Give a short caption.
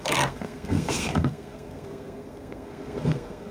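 Computer keyboard and mouse clicks, some single and some in short quick runs, over a steady low electrical hum.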